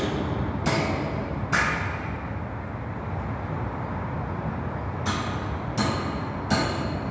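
Hammer blows on steel at a roller coaster support joint, each strike sharp and ringing briefly. Three strikes come about a second apart, then after a pause of about three seconds four more follow at the same pace.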